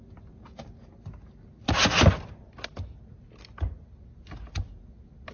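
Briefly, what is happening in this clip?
A cat moving about a wire cage and stepping into a plastic litter tray.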